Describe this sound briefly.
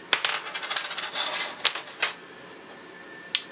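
Small plywood parts, a ball bearing and an axle pin being handled and fitted together.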